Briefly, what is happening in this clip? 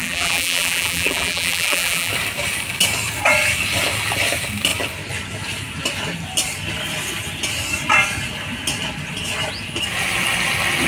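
Wet spice paste with a little water sizzling in a cooking pan as it is stirred and fried down, the spatula scraping against the pan with several sharp clinks.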